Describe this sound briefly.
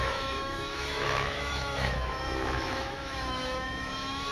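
Radio-controlled model helicopter with a smoking nitro engine, flying aerobatics. Its engine and rotor whine rises and falls in pitch all the time as it manoeuvres.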